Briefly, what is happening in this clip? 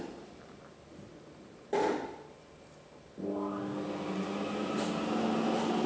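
Two sharp clicks.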